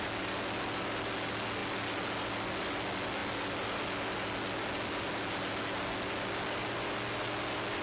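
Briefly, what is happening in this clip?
Propeller-driven aircraft engine droning steadily under a constant rushing hiss.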